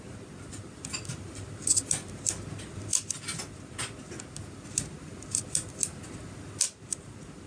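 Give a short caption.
Copal-SV leaf shutter of a Yashica-44 twin-lens reflex being cocked and released over and over: a series of sharp metallic clicks, some in quick pairs.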